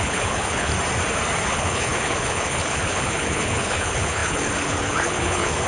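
Steady rushing, hissing noise with no distinct bird calls. A faint low hum comes in about four and a half seconds in and steps up in pitch once.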